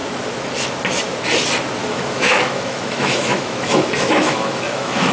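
Chalk scratching on a blackboard while a diagram is drawn: a string of short, separate strokes, the sharpest one near the end.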